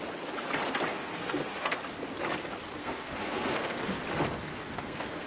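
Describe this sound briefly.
Wind buffeting the microphone over water rushing and splashing along the hull of a small clinker-built sailing dinghy under way in a choppy sea, coming in uneven surges.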